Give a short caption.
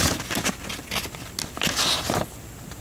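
A paper instruction manual being handled and its pages turned.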